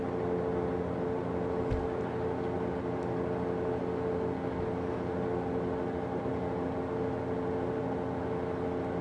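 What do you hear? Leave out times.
A steady hum made of a couple of held tones over a low noise bed, unchanging throughout.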